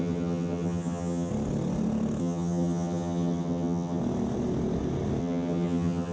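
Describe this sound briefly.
Briggs & Stratton LO206 single-cylinder four-stroke kart engine running at a steady low speed.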